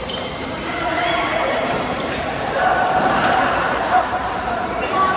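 Badminton hall ambience: many overlapping voices echoing in a large hall, with scattered sharp clicks of rackets hitting shuttlecocks on the courts.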